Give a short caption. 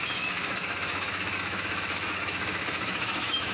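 Tractor diesel engine running steadily at idle.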